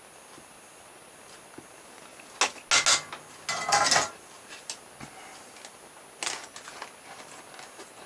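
Small hard parts and tools being handled on a workbench: a few sharp clicks and clatter about two and a half seconds in, then a short rustle and scattered lighter knocks.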